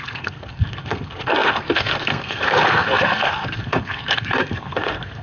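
Water lapping and sloshing against the hull of a wooden outrigger boat drifting with its engine off, with a few sharp knocks in the second half.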